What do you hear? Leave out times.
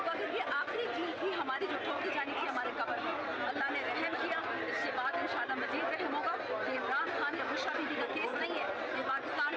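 A woman speaking close to a handheld microphone over the chatter of a crowd pressing around her.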